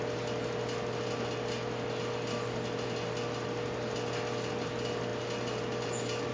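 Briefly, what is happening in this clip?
A steady mechanical hum with a constant low drone and a higher tone, and a few faint clicks and knocks as aluminium hand injectors are handled and pressed into a soft-plastic tube mold.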